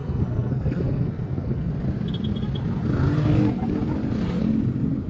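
Street traffic: a steady rumble of engines from passing cars, vans and motorcycles, with one vehicle growing louder as it goes by about two and a half to four and a half seconds in. A quick run of four short high beeps comes about two seconds in.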